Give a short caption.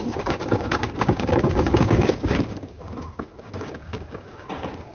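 Pigeons in a bamboo coop cooing softly.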